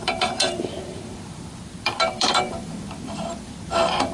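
Light metallic clicks and clinks of a small metal part being handled against a motorcycle's exhaust header pipes. They come in three short clusters: just after the start, about two seconds in, and near the end.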